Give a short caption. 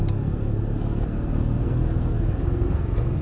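Small underbone motorcycle's engine running steadily while riding, with wind noise on the microphone.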